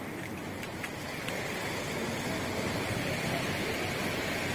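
Surf washing onto a flat sandy beach: a steady rush of breaking waves that grows slightly louder.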